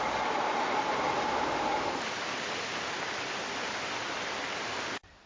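Red electric train running along a hillside line: a steady rushing rumble with a held whine that stops about halfway through. The sound then cuts off abruptly near the end.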